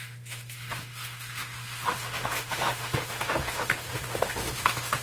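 Rubbing and crinkling of a diamond painting canvas's plastic cover film as it is pressed and rolled flat, a string of short scrapes and crackles from about two seconds in, over a low steady hum.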